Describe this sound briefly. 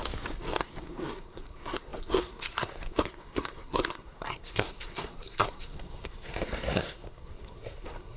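Crunchy foam block ice, thickly coated in matcha powder, being bitten and chewed: a dense run of sharp crackling crunches as the ice breaks between the teeth.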